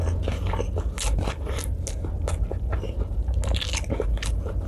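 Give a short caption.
Close-up eating sounds: a person chewing with many short wet mouth clicks.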